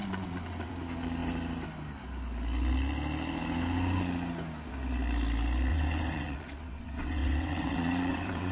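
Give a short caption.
CAT D6R XL bulldozer's diesel engine working under load.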